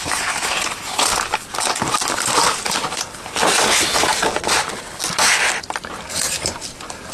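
Tissue paper and a cloth pouch rustling and crinkling as they are handled in a cardboard box, in irregular short bursts.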